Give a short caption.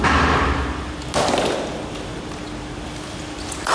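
Hollow plastic ball-pit balls and toys clattering and knocking as a baby monkey scrambles through them, in several bursts of rattling.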